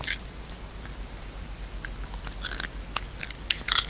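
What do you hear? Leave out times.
Shih Tzu crunching and chewing a raw cucumber stick held out by hand, in clusters of crisp bites with short pauses between them.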